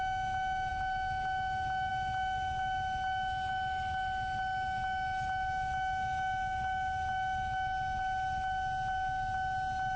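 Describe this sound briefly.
Railway level-crossing warning alarm sounding one steady, unbroken tone over the low rumble of a freight train passing through the crossing.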